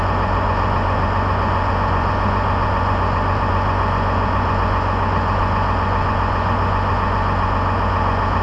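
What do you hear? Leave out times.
Red Case IH tractor's diesel engine idling steadily.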